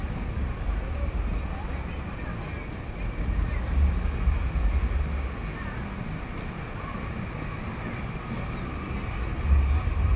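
Outdoor street ambience dominated by wind buffeting the microphone, a low rumble that swells in gusts at the start, about three and a half seconds in and near the end. A faint steady high-pitched hum runs underneath.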